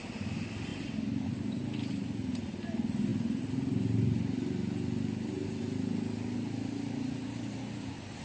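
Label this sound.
traffic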